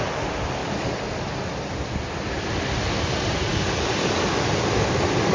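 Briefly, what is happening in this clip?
Mediterranean surf breaking on a beach.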